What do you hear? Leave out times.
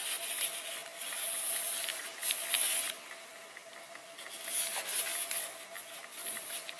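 Gloved hands handling and turning an air stapler's cylinder cap and parts: soft rubbing and scraping of the glove fabric on metal.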